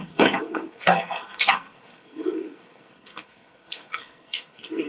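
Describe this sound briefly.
Close-up eating sounds: a steel spoon clicking and scraping against a stainless steel plate as pasta is scooped up, along with chewing and mouth clicks.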